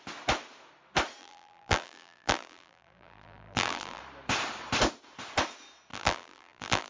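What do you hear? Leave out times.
Pistol fired in quick strings, about two dozen shots in all, with steel targets ringing after some of the hits.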